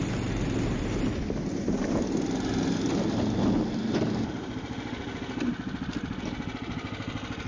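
Snow Dog tracked machine's small engine running under load as it tows a sled across snow-covered ice, its sound easing off a little about halfway through.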